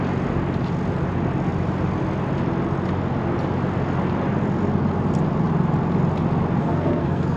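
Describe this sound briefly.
Outdoor ambience of steady distant town traffic.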